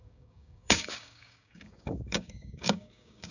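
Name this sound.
rifle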